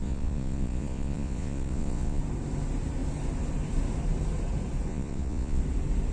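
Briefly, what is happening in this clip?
Car driving at low speed, heard from inside the cabin: a steady low rumble of engine and tyres on the road.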